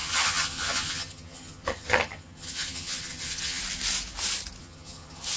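Paper gift packaging rustling and crinkling in a run of short strokes as it is handled and unwrapped, tailing off near the end.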